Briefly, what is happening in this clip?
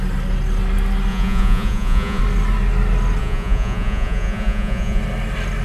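Steady low vehicle rumble.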